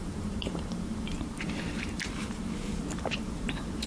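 Close-miked mouth sounds of drinking water from a glass: scattered small wet clicks, one sharper about two seconds in, over a steady low hum.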